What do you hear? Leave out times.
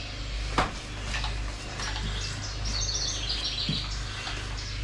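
Birds chirping in two short runs over a steady low hum, with a few light knocks.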